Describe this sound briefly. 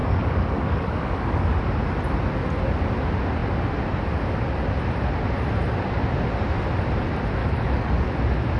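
Steady low rumble of road traffic.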